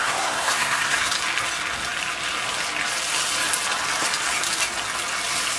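Beaten egg sizzling in a small cast-iron skillet as it is stirred and broken up with chopsticks, a steady frying hiss.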